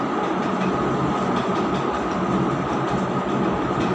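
Steady machine drone with a constant hum, even and unchanging throughout.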